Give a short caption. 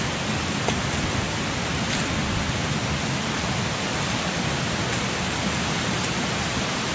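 Steady hiss of outdoor background noise, with a few faint snaps as dry coconut husk fibres are torn away by hand.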